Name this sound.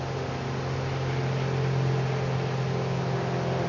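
engine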